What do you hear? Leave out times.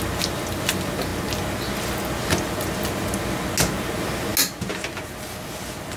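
Utensils scraping and clinking against bowls as a mayonnaise salad is scooped from one bowl into another. A few scattered clicks come first.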